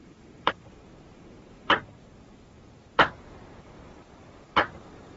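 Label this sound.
clicks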